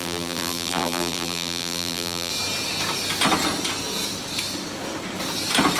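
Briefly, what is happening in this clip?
Paint brush ferrule making machine, a flywheel-driven punch press, running.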